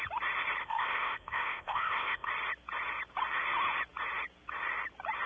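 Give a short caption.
Barn owls hissing in the nest box.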